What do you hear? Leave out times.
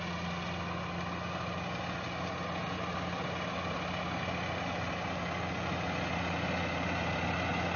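Kubota ARN698 combine harvester running as it cuts rice: a steady engine and machinery hum with a strong low drone, growing slightly louder as the machine comes closer.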